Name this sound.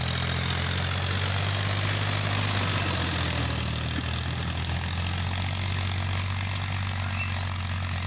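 tractor engine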